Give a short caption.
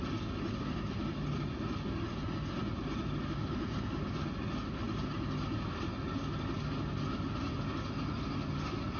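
Bizon Z056 Super combine harvester running under load while harvesting wheat: its SW-400 six-cylinder diesel engine drones steadily along with the threshing machinery.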